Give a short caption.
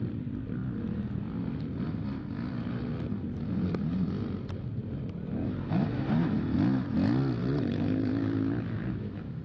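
Motocross bikes racing on a muddy dirt track: the engines run hard, with the pitch rising and falling as the riders open and close the throttle, and more than one bike heard at once.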